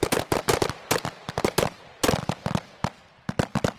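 Rapid, irregular rifle fire from several rifles at once on a firing line, among them the HK G36 assault rifle, a 5.56 mm gun, many sharp cracks a second, with a short lull about three seconds in.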